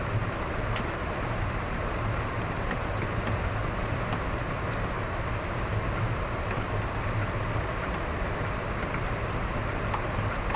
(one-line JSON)
{"title": "Rain sound", "date": "2010-06-16 04:54:00", "description": "愛知 豊田 rain", "latitude": "35.14", "longitude": "137.14", "altitude": "89", "timezone": "Asia/Tokyo"}